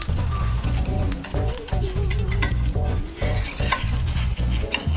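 Jaggery-batter pua sizzling in oil on a tawa. A metal slotted spatula scrapes and clicks against the pan several times as it is worked under the pancake's edge to loosen it for turning.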